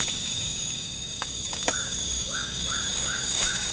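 A frog calling in a series of short rising-and-falling notes, about two or three a second. The calls pause in the first half and start again about halfway through, over a steady high insect drone, with a few faint knocks.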